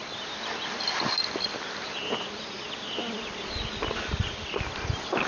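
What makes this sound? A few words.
insect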